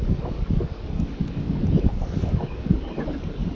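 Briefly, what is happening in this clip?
Gusty wind rumbling and buffeting on the microphone, uneven throughout, over small splashes of choppy lake water around the boat.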